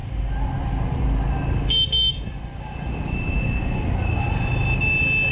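Short vehicle-horn toots, once just after the start and then a quick double toot about two seconds in, over the steady low rumble of a motorcycle under way. A faint steady high whine comes in about halfway through.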